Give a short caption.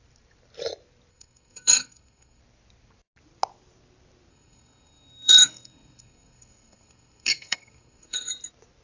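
Metal spoon clinking now and then against a ceramic soup bowl, with soft mouth sounds of eating between the clinks.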